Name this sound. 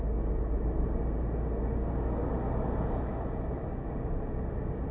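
car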